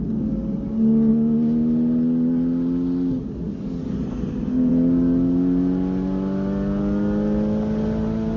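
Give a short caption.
Porsche Cayman GT4's flat-six with an open exhaust at full throttle on track, heard from inside the car: the engine note climbs steadily and drops sharply at each gear change, over and over, with rougher stretches between the climbs.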